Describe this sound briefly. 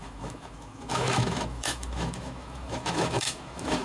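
Hard plastic clicking and knocking as a 3D-printed plastic part is handled.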